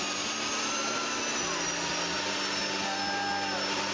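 Homemade two-stage jet engine built from two turbochargers running steadily: a loud rushing roar with a thin high turbine whine that drifts slowly lower.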